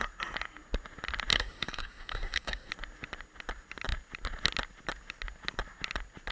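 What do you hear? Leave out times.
Radio-controlled model plane heard from its own on-board camera during take-off and low flight.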